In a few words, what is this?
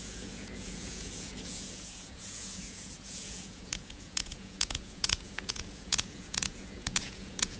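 cardboard box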